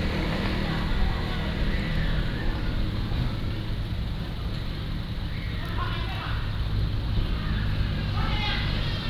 Station square, Traffic sound, The train passes through
Tongluo Township, Miaoli County, Taiwan, 16 February